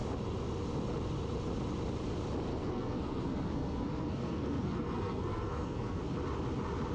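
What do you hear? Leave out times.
Steady rumble of a vehicle under way, engine, road and wind noise mixed, as picked up by a GoPro riding along with it.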